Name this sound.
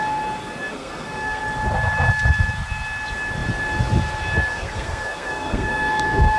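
tone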